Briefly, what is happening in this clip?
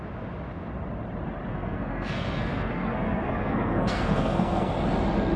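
Alfa Localo city buses on Volvo B7RLE chassis driving past, their diesel engines running and pulling away.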